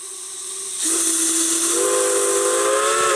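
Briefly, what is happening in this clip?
Chime steam whistle on a steam manifold, blown in about nine blasts, long and short, each sounding a chord of several notes.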